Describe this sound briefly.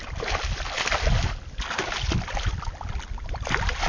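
A redfish (red drum) thrashing and splashing at the water's surface beside the boat as it is fought on the line.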